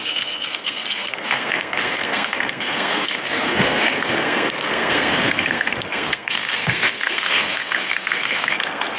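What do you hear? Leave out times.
Abrasive rubbing and scraping by hand on the red-painted steel blades of an old post hole digger, with a few knocks.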